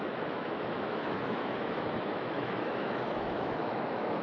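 Fast-flowing floodwater rushing in a steady, loud rush, starting abruptly just after a brief gap.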